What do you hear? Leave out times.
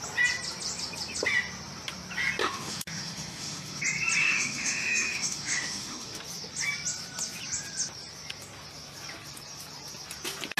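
Chickens clucking.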